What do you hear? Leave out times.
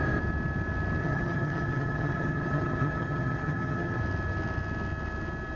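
Helicopter turbine engine running, with a steady high whine over a heavy rumble of rotor and wind noise.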